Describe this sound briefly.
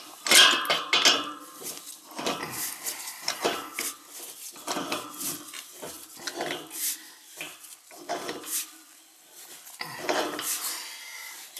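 A wrench working a pipe fitting at a cast iron radiator's connection.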